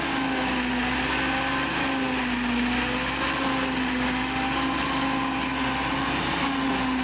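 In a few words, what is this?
tractor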